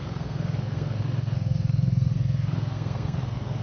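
A motor engine running steadily with a low, rapidly pulsing hum that swells louder about two seconds in, then eases off.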